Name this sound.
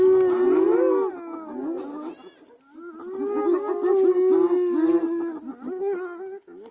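animal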